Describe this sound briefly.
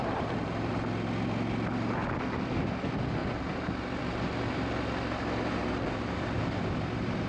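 Motorcycle engine running under way, its pitch rising and falling several times with the throttle, over a steady rush of wind on the microphone.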